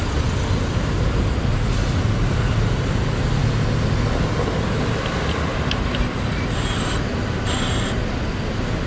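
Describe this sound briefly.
A steady low rumble of street traffic.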